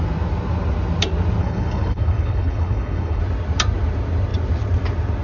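A Schrader valve core being refitted into a refrigerant access port with a valve core tool: two sharp metallic clicks about two and a half seconds apart, then a few fainter ticks, over a steady low machinery hum.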